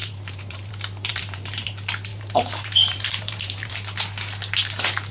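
Plastic blind-bag packets crinkling and rustling in the hands as they are snipped open with scissors, a string of short sharp rustles.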